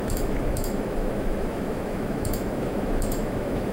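Computer mouse clicking four times, each a quick press-and-release pair, as alphas are selected in the software, over a faint steady low room hum.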